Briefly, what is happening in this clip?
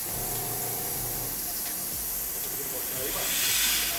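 Six-axis CNC router cutting the edge of a lens blank to shape: a steady hiss.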